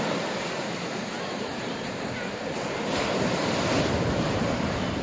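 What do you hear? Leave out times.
Ocean surf rushing onto the beach, with wind buffeting the microphone.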